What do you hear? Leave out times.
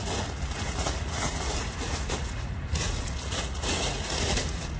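Cloth rustling and swishing as a floral blouse is pulled on over the head and tugged into place, in irregular soft swells.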